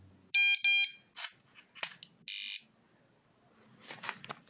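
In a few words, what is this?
buzzer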